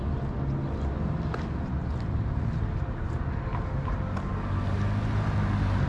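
City street traffic: a steady low rumble of vehicles passing, getting louder near the end as a vehicle comes closer.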